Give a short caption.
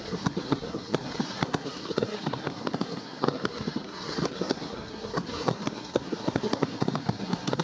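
Aerial fireworks going off in a rapid, unbroken barrage of bangs and crackling bursts.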